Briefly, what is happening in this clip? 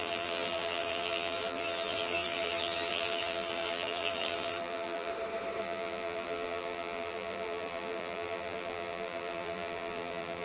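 Laser engraver marking a stainless steel tag.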